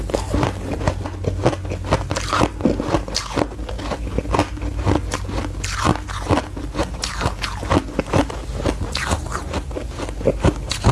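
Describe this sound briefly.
Close-up chewing of a mouthful of shaved ice.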